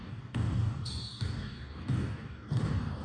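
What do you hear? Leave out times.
Basketball dribbled on a hardwood gym floor: a string of bounces, each ringing on in the hall.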